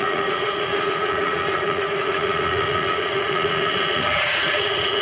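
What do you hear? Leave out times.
Electric drain-cleaning machine running, its motor spinning a coiled spring cable into a blocked drain.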